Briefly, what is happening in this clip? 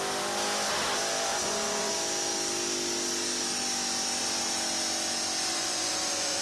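Performance BMW engines run hard on a chassis dynamometer in separate clips.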